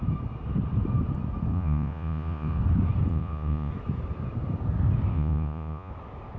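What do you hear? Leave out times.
Aircraft engines running: a steady high whine over a loud, wavering low rumble.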